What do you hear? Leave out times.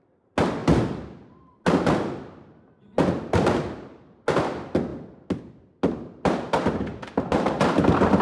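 Firecrackers packed inside a burning Ravan effigy exploding.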